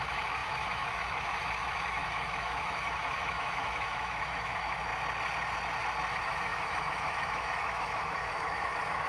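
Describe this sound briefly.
Model CP Rail diesel road switcher running with its diesel engine sound and rattling running gear, with a thin steady whine on top.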